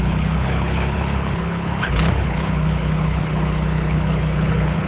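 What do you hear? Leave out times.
Two-wheel walking tractor's 7 hp engine running steadily under load, pulling a trailer loaded with hay bales through mud.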